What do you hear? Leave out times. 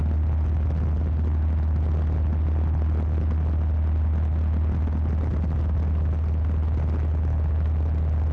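Light aircraft's engine and propeller droning steadily, heard from inside the cabin.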